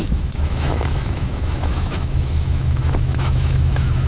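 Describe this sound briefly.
Rustling of bedding and tent fabric as someone shifts about.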